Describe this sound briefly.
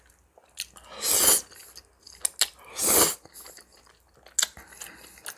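Close-miked eating of spicy tomato spaghetti.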